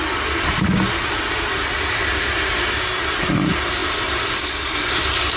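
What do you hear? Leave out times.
Steady low room hum with light handling of tools and wire on a rubber work mat.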